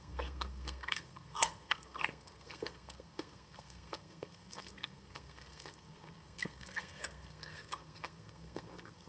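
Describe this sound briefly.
A person chewing and biting into spicy green papaya salad with raw shrimp: irregular crisp crunches and wet chewing clicks.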